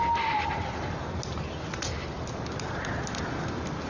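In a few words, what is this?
bird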